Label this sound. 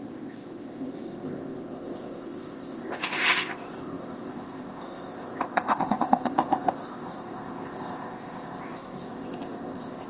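chirp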